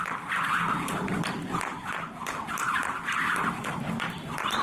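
Jump rope slapping the ground in a quick, fairly even rhythm of about two to three sharp slaps a second as someone skips.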